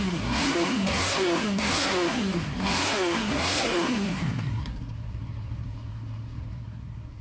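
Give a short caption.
Honda VFR800F's V4 engine running through a GPR aftermarket silencer, revved over and over in quick throttle blips, the pitch rising and falling with each one.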